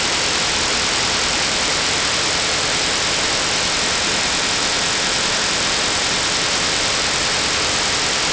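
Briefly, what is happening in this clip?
A pure 8855 Hz sine test tone, high-pitched and held steady at one unchanging pitch and level, played as a speaker test and speaker-cleaning tone.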